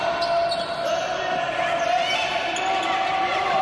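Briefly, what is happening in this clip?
A basketball dribbled on a hardwood court in a large echoing hall, with players and coaches calling out.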